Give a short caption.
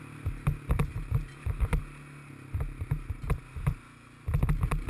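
Honda FourTrax ATV's single-cylinder four-stroke engine running under way, its pitch rising and falling with throttle and speed.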